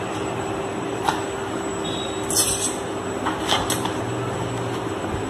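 Newspaper paper bag being handled, giving a few short crinkles and taps of paper about a second in and again around two and a half to three and a half seconds in. A steady room hum runs underneath.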